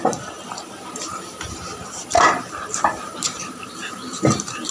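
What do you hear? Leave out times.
Scattered sharp clicks and taps, about eight spread out, as a beagle puppy mouths and play-bites a hand. A faint steady high tone runs behind them.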